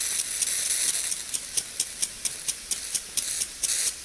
Paris, FR, Parc des Buttes-Chaumont - Lawn sprinkler
Parc de Buttes-Chaumont, lawn sprinkler - TASCAM DR-2d, internal mics